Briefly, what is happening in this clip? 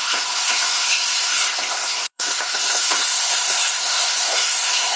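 Electric wood router running at high speed, its bit cutting into a wooden board: a steady high whine over a hissing cut.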